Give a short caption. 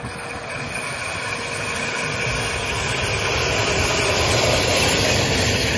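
Train made up of a class 111 electric locomotive hauling a Stadler KISS electric multiple unit, approaching, its rolling noise on the rails growing steadily louder.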